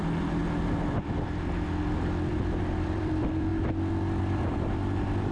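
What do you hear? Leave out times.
Brixton Cromwell 125's single-cylinder four-stroke engine running at a steady cruising pace, heard from on board the motorcycle.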